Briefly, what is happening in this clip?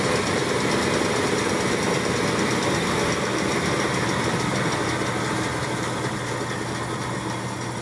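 DoAll 1612-0 vertical bandsaw running empty in its high-speed range.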